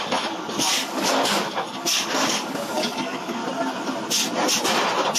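Heavy forging machinery running steadily, with short hissing bursts at irregular moments while it grips a red-hot iron block.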